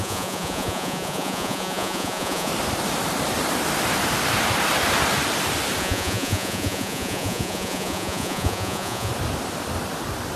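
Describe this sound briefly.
Sea waves breaking and washing up a coarse, pebbly beach.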